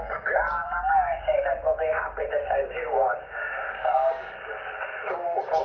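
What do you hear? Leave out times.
A man's voice received over the Yaesu FT-857 transceiver's loudspeaker: thin, narrow-band single-sideband speech with a haze of radio noise under it.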